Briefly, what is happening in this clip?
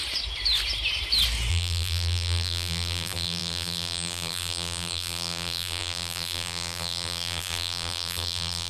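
Forest birds chirping, a busy stream of short, quickly falling high notes, over footsteps on a dirt forest path and a low rumble.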